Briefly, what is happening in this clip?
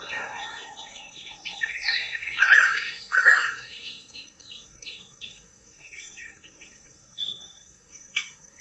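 Forest birdsong.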